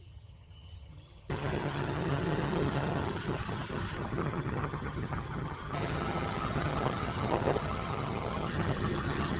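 Motor scooters riding along a road: engine hum mixed with rushing air noise, beginning abruptly about one and a half seconds in.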